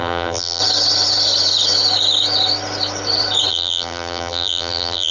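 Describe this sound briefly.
Metal lathe running steadily while the cutting tool turns down a brass bar, with intermittent high-pitched squealing over much of the cut.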